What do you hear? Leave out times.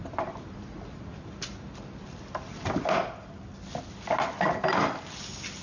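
Irregular wooden knocks and clattering, with some metallic clinks, as timber beams and metal pipe pins are handled and fitted on a wooden lever-driven block press.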